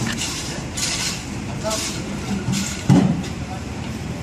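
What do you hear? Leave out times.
Distant voices and short scraping noises around a road-work site.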